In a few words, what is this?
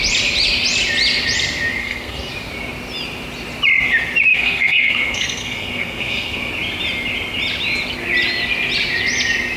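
bird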